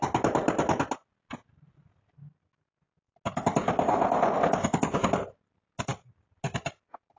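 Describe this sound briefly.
Electric hammer drill or small rotary hammer running in bursts of very rapid hammering against masonry.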